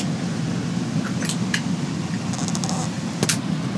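Steady low rumble of a GO Train passenger coach running along the track, heard from inside the coach, with a few faint clicks and rattles.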